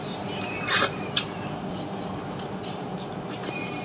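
Eating sounds from a person eating curry and rice by hand: chewing and wet mouth smacks, with one sharp smack about a second in, over a steady low background hum.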